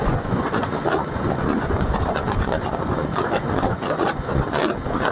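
Wind rushing unevenly over the microphone of a motorcycle riding along at road speed, with the bike's running noise underneath.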